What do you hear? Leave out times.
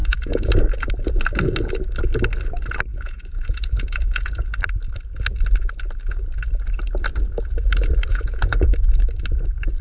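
Underwater sound picked up by a submerged camera: a low rumble of moving sea water with a constant crackle of small clicks and now and then a bubbling gurgle.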